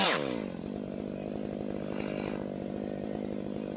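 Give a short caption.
Stihl MS500i fuel-injected two-stroke chainsaw running at full throttle in a cut through a tree trunk.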